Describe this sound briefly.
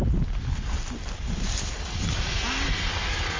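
Distant rally car engine running through the snow course.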